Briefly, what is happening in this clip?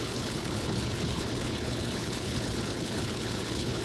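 Steady drone inside a moving car in heavy rain: a constant low engine hum over an even hiss of tyres on the wet road and rain on the windshield.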